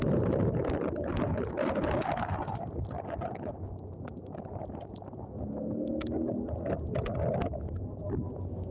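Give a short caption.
Motorcycle engines running steadily as the bikes ride through rainwater on a wet road, with tyre spray and wind on the microphone.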